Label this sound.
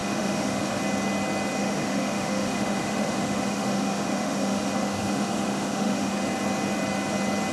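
machine hum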